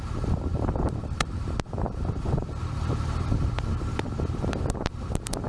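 Strong wind buffeting the microphone, a steady low rumble, with a scattering of sharp ticks.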